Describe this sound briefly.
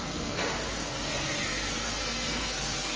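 CHIRON gantry-type milling machine running: a steady hiss and hum with a faint steady tone and a few slow rising-and-falling whines.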